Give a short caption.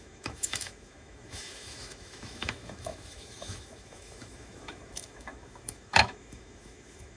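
Plastic Lego pieces clicking and rattling as they are handled and pressed together: scattered sharp clicks.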